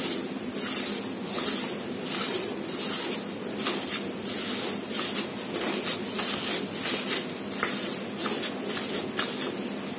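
A hand mashing and kneading freshly drained paneer curds in a cotton cloth: soft rustling squishes of cloth and curd, about one a second at first, then quicker and more uneven. The curds are being worked smooth so the paneer sets without a grainy texture.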